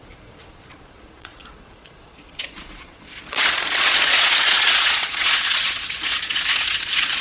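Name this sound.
wrapping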